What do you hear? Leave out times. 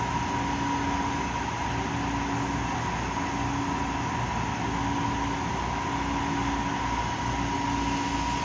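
Idling diesel train with its air conditioning running, heard from inside a carriage.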